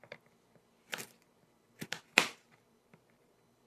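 A kitchen knife cutting raw rainbow carrots into sticks on a plastic cutting board: a few sharp, irregular cuts, the loudest about two and a half seconds in.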